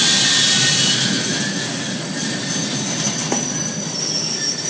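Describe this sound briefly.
CFS Optiflour flour-breading machine running: a steady mechanical whir of its electric drive motor and wire-mesh conveyor belts.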